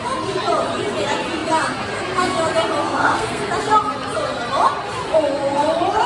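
Several voices chattering and calling out over one another, some of them high-pitched.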